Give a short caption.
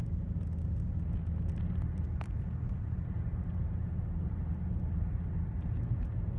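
Steady low rumble of a car driving at motorway speed, engine and tyre noise heard from inside the cabin, with a few faint ticks.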